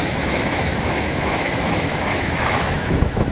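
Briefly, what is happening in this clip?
Two coupled regional electric multiple units passing close through a station at speed.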